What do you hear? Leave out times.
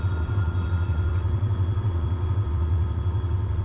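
Steady low drone of an EMD SD40-3 diesel-electric locomotive's 16-cylinder two-stroke engine running under way, with train running noise and several steady whining tones above it.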